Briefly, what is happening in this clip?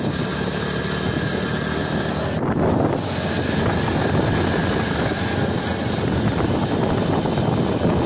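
Motorcycle riding along a road: the engine's steady drone under heavy wind noise on the microphone.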